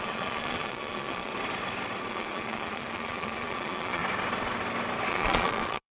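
Compact tractor engine idling steadily, with one sharp knock about five seconds in. The sound cuts off suddenly near the end.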